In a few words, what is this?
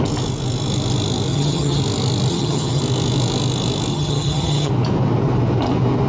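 ultrasonic cleaner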